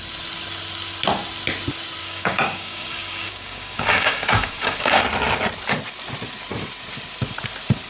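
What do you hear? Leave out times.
Kitchen clatter: utensils, dishes and pans clinking and knocking at an irregular pace during food preparation, some strikes ringing briefly, over a faint steady hum.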